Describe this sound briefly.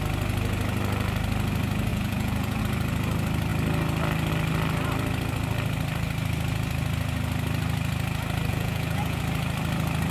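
Piston aero engine of a First World War-type propeller aircraft running steadily on the ground during a run-up, with an even low drone.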